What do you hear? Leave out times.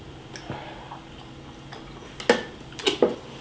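Close-up eating sounds: biting and chewing skewered fish cake (eomuk), with scattered small clicks and clinks of the ceramic bowl and the wooden skewers against dishes, over a faint steady hum.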